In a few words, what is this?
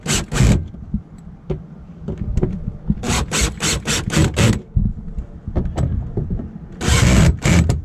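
cordless drill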